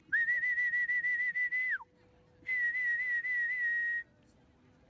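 A whistle blown in two long warbling blasts, each about a second and a half, calling racing pigeons down to their loft.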